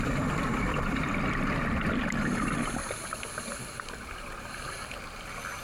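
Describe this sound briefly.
A scuba diver breathing through a regulator underwater.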